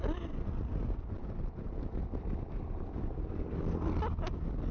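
Suzuki V-Strom motorcycle running at road speed, with steady wind rush on the microphone, as large trucks go by close alongside.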